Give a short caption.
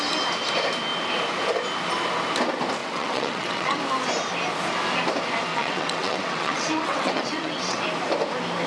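Running noise of a JR West 223 series electric train heard from inside the driver's cab: a steady rumble of wheels on the rails.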